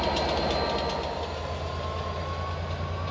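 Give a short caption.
Train running steadily.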